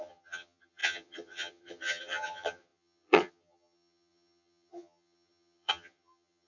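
Plastic blender jar base being handled and rubbed by hand: a run of short scraping and rubbing strokes for the first three seconds, then a few separate knocks, with a loud thud near the end.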